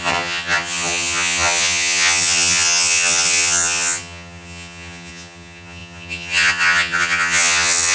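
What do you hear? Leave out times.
Aerosol spray paint can: rattling clicks.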